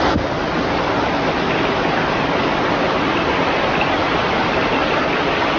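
Steady rushing of a mountain brook flowing over rocks, with one short thump shortly after the start.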